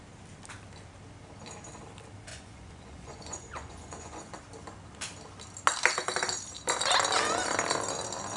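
A plastic cage ball with a bell inside clinks and rattles as a budgerigar pushes it across a wooden floor, ending in a quick run of rattling clicks. Then, for the last two seconds or so, the budgerigar chatters and warbles loudly.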